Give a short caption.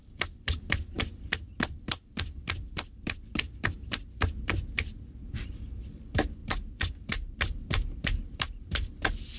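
Tapping massage.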